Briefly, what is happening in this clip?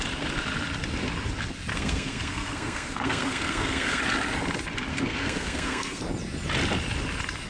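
Mountain bike descending a rocky dirt trail at speed: steady wind noise buffeting the camera microphone over the tyres running on dirt and stones, with scattered clatters from the bike and loose rocks.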